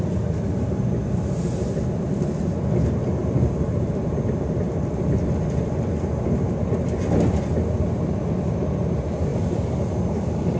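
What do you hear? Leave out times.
Steady rumbling running noise of a passenger train heard from inside the carriage, with faint intermittent clicks.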